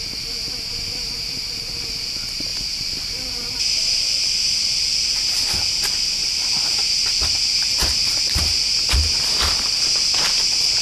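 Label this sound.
insects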